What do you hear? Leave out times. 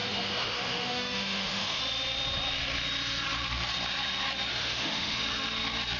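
Compass 7HV electric 700-size RC helicopter running.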